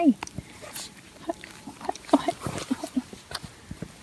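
Shetland sheepdog puppies vocalising as they play: a falling whine right at the start, then several short calls about two to three seconds in, among small scuffling clicks.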